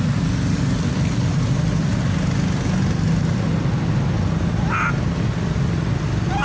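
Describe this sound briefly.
Steady low outdoor rumble, like distant traffic.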